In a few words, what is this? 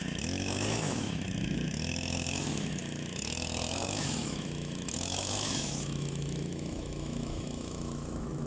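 string trimmer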